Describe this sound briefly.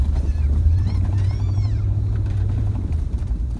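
Engine and tyre noise of an off-road vehicle heard inside its cabin, crawling along a rough gravel track: a steady low drone with rattling road noise.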